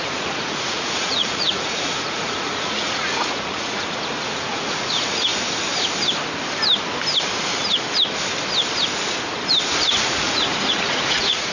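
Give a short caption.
Birds chirping.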